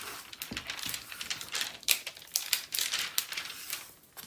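Thick plastic cover film being peeled back off a diamond painting canvas's extremely tacky double-sided adhesive, crackling with a rapid, irregular run of sharp clicks and ticks.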